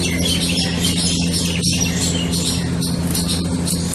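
Guinea pig chewing cucumber: a quick, faint run of crisp, wet crunches, over a steady low hum.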